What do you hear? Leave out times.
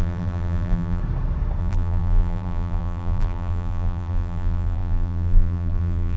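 Low, steady engine and road rumble of a car heard from inside the cabin through a dashcam's microphone, creeping through slow city traffic.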